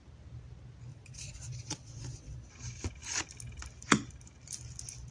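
Glossy oracle cards sliding against one another as one is moved from the front of the deck to the back: a faint rustle with a few light clicks and snaps, the sharpest about three and a half seconds in.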